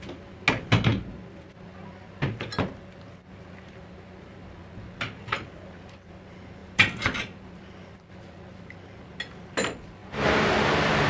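Wet metal scooter parts, lifted out of a rust-removal bath, set down one after another on a plastic tray: about five pairs of short clinks and knocks, spread evenly. About a second before the end a loud steady rushing noise starts abruptly.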